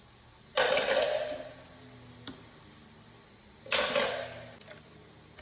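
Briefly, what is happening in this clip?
Ice cubes being popped out of a plastic ice-cube tray and dropped into a plastic cup: scattered small clicks and cracks.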